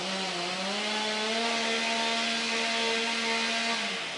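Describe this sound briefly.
Chainsaw engine idling.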